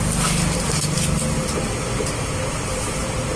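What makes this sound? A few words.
vehicle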